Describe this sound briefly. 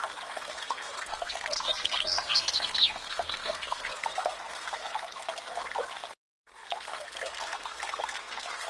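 Looped nature-sound recording of trickling stream water with a cluster of short chirping calls.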